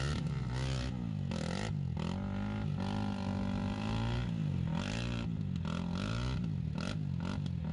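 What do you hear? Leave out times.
Sport quad's engine revving hard over and over, its pitch rising and falling, as the quad sits stuck in deep mud with its rear wheels spinning.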